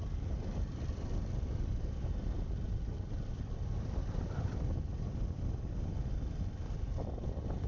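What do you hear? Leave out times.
Steady low rumble of wind buffeting the microphone while moving along a dirt forest track.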